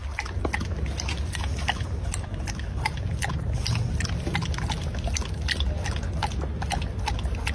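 Yellow Labrador licking melting ice cream from a cup held to its mouth: quick wet licks and tongue smacks, several a second and uneven, over a low steady rumble.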